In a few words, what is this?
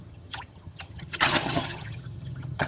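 fish splashing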